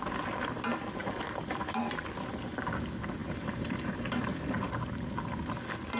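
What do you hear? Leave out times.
Bak kut teh broth boiling in a large stainless steel stockpot, a steady bubbling, with a few sharp knocks against the pot.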